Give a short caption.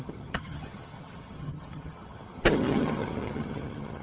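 500-gram aerial repeater cake firing 3-inch shells.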